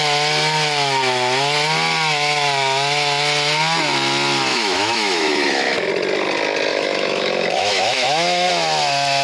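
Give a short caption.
Farmmac F380 72cc two-stroke chainsaw cutting through logs at full throttle. In each cut it holds a steady, lower engine note under load, and between cuts it revs up and down. It makes about three long cuts in a row.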